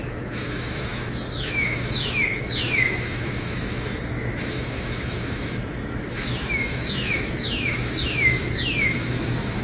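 Krylon paint-and-primer aerosol spray can hissing as it applies a first coat of paint, in repeated bursts of one to two seconds with short breaks between.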